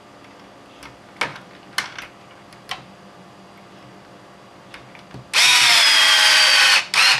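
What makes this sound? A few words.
cordless drill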